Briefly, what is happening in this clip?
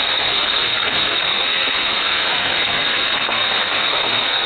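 Night forest ambience.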